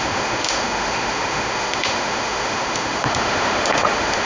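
A few sharp, scattered snaps and knocks over a steady outdoor background: a small twig fire crackling, and river stones knocking as they are moved beside it, two knocks coming close together near the end.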